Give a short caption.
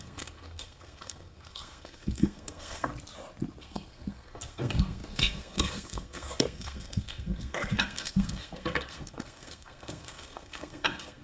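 Cutlery clinking and scraping against plates and bowls while masala Maggi noodles are eaten.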